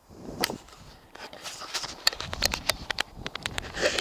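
Handling noise from a small camera being gripped and adjusted close to its microphone: rustling with a quick run of sharp clicks and taps, thickest in the second half.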